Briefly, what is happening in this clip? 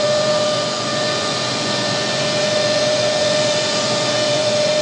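Single-spindle CNC wood router (Woodmaster WM-RT1325V) running a cut: a steady spindle whine over a continuous rushing noise.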